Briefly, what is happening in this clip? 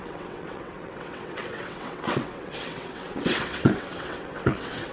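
Squeegee and hands working a vinyl decal's transfer paper onto a pickup's sheet-metal door: irregular bursts of short scrapes and taps, grouped in clusters with pauses between, over a steady low hum.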